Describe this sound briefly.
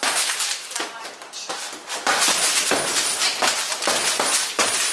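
Boxing gloves punching a heavy bag built from plastic-wrapped stacked tyres.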